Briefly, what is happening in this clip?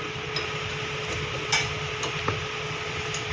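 Sharp metallic clinks and knocks of hand tools on a car's front disc brake caliper as it is worked off during a brake pad change.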